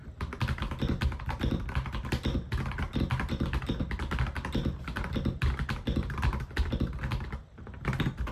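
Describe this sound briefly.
Typing on a mechanical keyboard.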